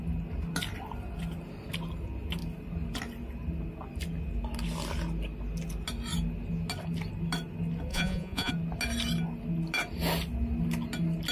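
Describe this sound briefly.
Metal spoon and fork clinking and scraping against a ceramic bowl of rice, with chewing between mouthfuls.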